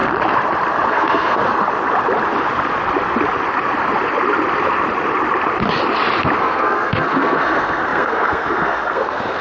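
River water flowing steadily, a continuous rushing hiss, with a few short sharp clicks and knocks near the start and about five and a half and seven seconds in.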